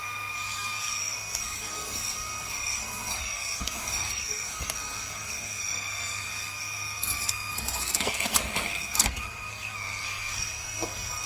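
Hydraulic RC excavator (a CAT 336D model) with its pump motor whining steadily, the pitch dipping briefly now and then as the boom and bucket are worked. From about seven to nine seconds in, the bucket scrapes and crunches into the dirt, the loudest part.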